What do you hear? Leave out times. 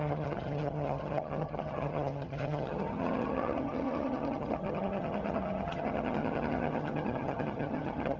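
Ford Ka 1400 rally car's engine heard from inside the cabin, driven hard on a gravel stage: the revs climb and fall through gear changes, dropping deeply a few times under braking before pulling up again. Sharp clicks of gravel striking the car run through it.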